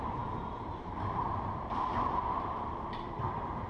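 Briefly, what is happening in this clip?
Steady low rumble of the enclosed racquetball court, with a few sharp racquetball hits or bounces that ring off the walls.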